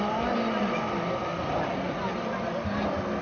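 A man's voice chanting in long, rising and falling notes over a steady background rumble.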